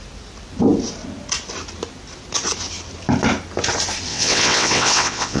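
Paper pattern sheets rustling and crinkling as they are cut with scissors and handled, in a run of short snips and crackles. The loudest crinkle comes near the end.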